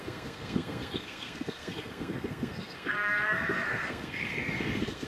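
Two animal calls over wind noise on the microphone: a longer, wavering call about three seconds in, then a shorter, higher one about a second later.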